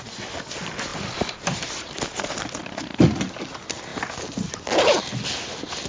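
Bags and gear being handled: rustling and scattered knocks, with one louder thud about three seconds in.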